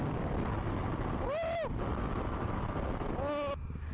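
A 2017 Yamaha FZ-09, an inline three-cylinder, running at highway speed, heavily overlaid by the rush of wind on the camera microphone. A short shout rises and falls in pitch about one and a half seconds in, and another brief vocal sound comes near the end.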